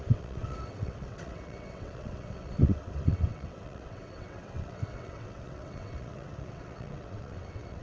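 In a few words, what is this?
reversing alarm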